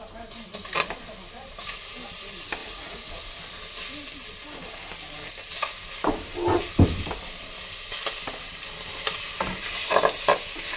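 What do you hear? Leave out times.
Cubes of pork belly sizzling as they are pushed into a hot metal pan, the sizzle growing louder as more meat goes in. A few knocks and scrapes come from the plastic spatula against the cutting board and pan.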